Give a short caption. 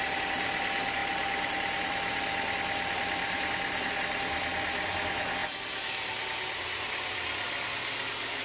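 Band sawmill running and its blade sawing lengthwise through a teak log, a loud steady mechanical whine and rasp with a constant hum underneath.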